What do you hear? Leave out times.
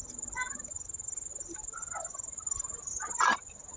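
A matchstick struck on a matchbox to light a tiny clay stove.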